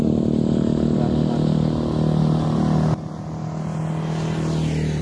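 A small engine running steadily, dropping away abruptly about three seconds in, with a faint rising whine near the end.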